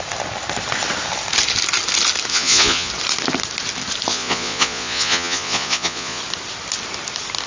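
Food packaging crinkling and crackling as it is handled, with scattered small clicks and taps at irregular intervals, while oatmeal is being made.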